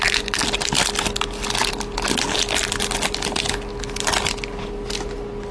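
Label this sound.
booster pack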